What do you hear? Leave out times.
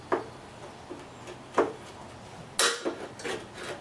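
A few separate sharp clicks and knocks of parts being handled and fitted on a push mower's deck.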